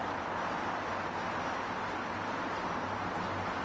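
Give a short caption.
Steady rush of traffic noise, with a street accordion playing faintly under it.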